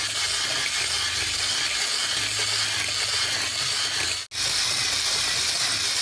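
Wire balloon whisk beating instant coffee, sugar and hot water in a ceramic bowl for dalgona coffee: fast, continuous clinking and scraping of the wires against the bowl. It stops for an instant about four seconds in, then goes on.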